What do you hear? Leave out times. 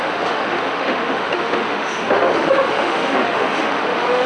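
CAT 374F L excavator, its C15 ACERT diesel engine and hydraulics running steadily, while its demolition grapple works concrete rubble, with scattered knocks and scrapes of concrete and metal.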